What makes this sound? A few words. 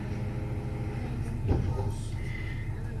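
spoon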